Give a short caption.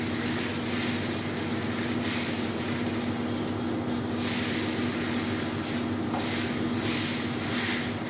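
Steady rushing hum of a commercial kitchen's extractor hood fan and a lit gas burner under a lidded pot, with a constant low drone and the hiss swelling and easing now and then.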